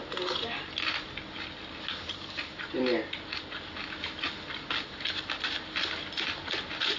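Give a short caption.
Rapid, irregular light clicking and clinking of utensils against a dish.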